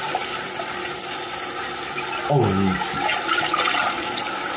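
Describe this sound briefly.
Bathroom sink tap running steadily while a foam-covered face is rinsed with splashing hands.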